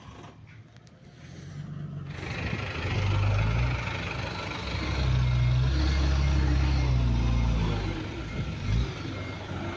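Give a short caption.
Heavy diesel earthmoving machinery.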